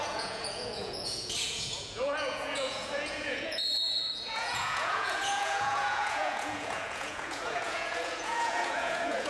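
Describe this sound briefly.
A basketball being dribbled and bouncing on a hardwood gym floor amid players' and spectators' shouting and chatter, echoing in a large hall. Late on, a short high whistle sounds.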